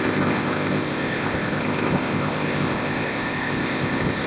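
Eurocopter EC135 twin-turbine helicopter running on the ground with its main rotor turning: a steady, loud rush of turbine and rotor noise with a fast, even blade chop.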